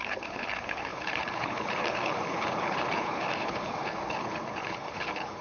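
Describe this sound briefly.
Off-road 4x4 engine running while crawling a rocky trail, with scattered knocks and rattles from rocks and the vehicle.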